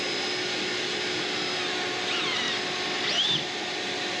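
Steady whir of a cordless drill boring into the wall through a TV mount bracket, with a dust-extraction vacuum drawing through a shroud at the bit. A few short, gliding squeaks come between about two and three and a half seconds in.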